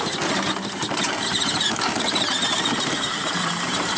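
Power Wheels battery-powered ride-on toy truck driving: its electric drive motors and gearbox run with a high whine while the plastic wheels roll over rough ground.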